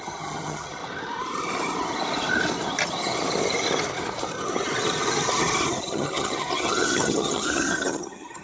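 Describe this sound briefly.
Two 1/10-scale electric RC trucks, a crawler and a basher, driving over a dirt trail: their electric motors whine, rising and falling in pitch with the throttle.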